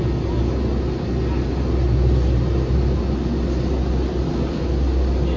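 Motorboat engine running steadily under way over choppy river water, a loud continuous low rumble with the rush of water and air over it.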